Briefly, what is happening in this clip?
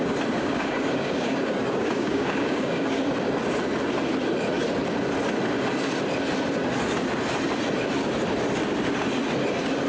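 Freight train of tank cars rolling past close by: the steady, loud noise of steel wheels running on the rails, with no break or change.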